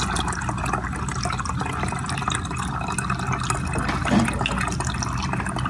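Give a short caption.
Root beer poured from a jug through a plastic funnel into a bottle, a steady run and drip of liquid filling it.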